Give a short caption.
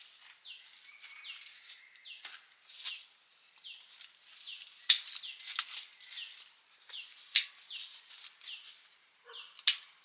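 A bird repeating a short falling chirp again and again, with a thin steady high whine behind it. Over it come rustling and a few sharp snaps as the branches of a guava tree are handled for picking.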